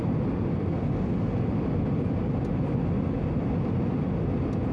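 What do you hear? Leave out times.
Airbus A320 cabin noise during descent on approach: the steady rush of the engines and airflow heard through the fuselage from a seat over the wing.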